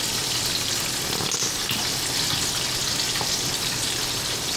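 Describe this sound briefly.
Food frying in a pan on the stovetop: a steady sizzle.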